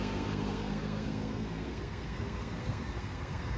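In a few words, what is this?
road traffic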